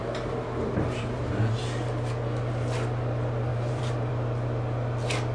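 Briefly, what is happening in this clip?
Hand rubbing and smoothing fiberglass mesh tape into wet liquid waterproofing membrane in a shower corner: soft, scratchy rubbing strokes over a steady low hum.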